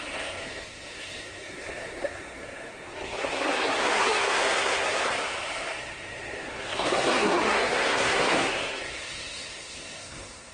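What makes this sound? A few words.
waves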